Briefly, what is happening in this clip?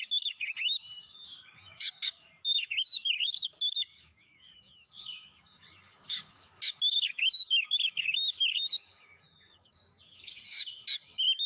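Oriental magpie-robin (kacer) singing.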